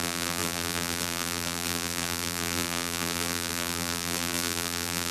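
Steady background hiss with an even low hum underneath, unchanging throughout; no separate sanding strokes stand out.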